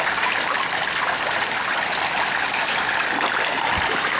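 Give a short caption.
Mountain stream running over rock ledges into a pool, a steady rushing hiss of water.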